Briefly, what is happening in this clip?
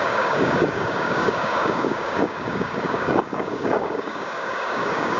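Airbus A321neo's Pratt & Whitney geared turbofan engines as the airliner climbs away after takeoff: a steady jet rumble, with irregular low buffeting underneath.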